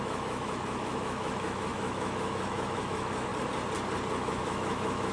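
Freshly rebuilt Mitsubishi Fuso 6D14 inline-six diesel idling steadily just after its first start, left running to build oil pressure.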